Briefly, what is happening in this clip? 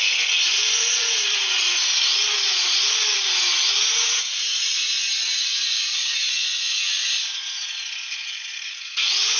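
Power tool running under load with a loud grinding hiss.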